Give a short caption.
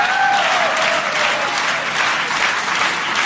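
A large audience applauding.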